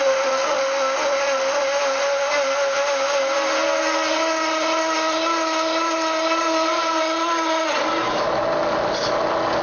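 Bimetal hole saw cutting 3/8-inch steel plate in a milling machine at slow spindle speed, making a loud, steady squealing noise. A second, lower pitch joins it about a third of the way in, and the squeal breaks up into a rougher grinding for about two seconds near the end. The noise comes from the teeth biting and throwing chips while the oiled cut is going well.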